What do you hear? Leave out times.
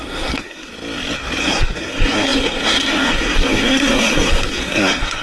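Dirt bike engine revving up and down over and over as the rider works the throttle through the trail, with knocks and rattles from the bike over rough ground.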